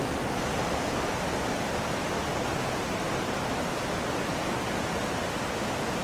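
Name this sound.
river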